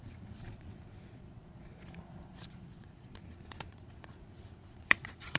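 Hands handling a paperboard photo card sleeve: faint rustles and light taps of card, with two sharp clicks about five seconds in, half a second apart.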